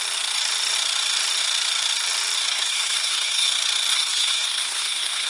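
Converted 12-volt miniature piston air compressor running steadily as a vacuum pump on a bench test, powered from a 13.5-volt DC transformer: an even mechanical running noise with a constant high whine in it. The test shows the pump working, with good suction and good pressure.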